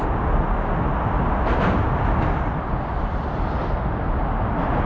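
Steady wind buffeting the microphone on an open boat, a loud rushing noise that drowns out the reel and the water.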